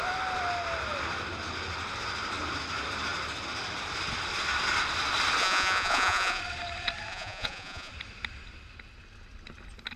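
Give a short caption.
Mine-train roller coaster running along its track.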